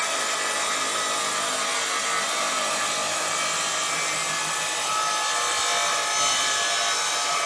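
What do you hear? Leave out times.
Handheld circular saw ripping a long length of MDF.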